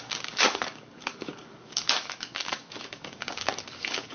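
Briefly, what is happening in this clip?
Silver foil trading-card pack wrappers being torn and crumpled by hand.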